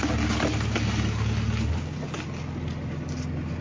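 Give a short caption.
Diesel engine of a Case 770EX backhoe loader working under load as its bucket pushes against a tree trunk.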